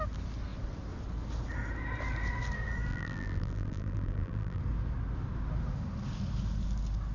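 Chickens clucking: a few quick clucks right at the start, then one drawn-out call about one and a half seconds in that lasts nearly two seconds, over a steady low rumble.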